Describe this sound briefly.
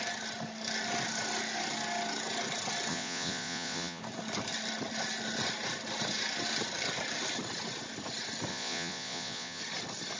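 Wood lathe running with a turning tool cutting into a spinning wooden blank: a continuous rough, scraping cut over the steady hum of the lathe.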